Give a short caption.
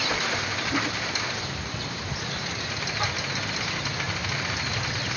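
Wind moving through a bamboo grove, the leaves and stems rustling with a steady hiss.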